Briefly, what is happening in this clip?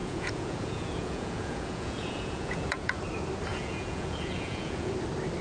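Outdoor background hum with faint, short bird chirps, broken by three sharp clicks.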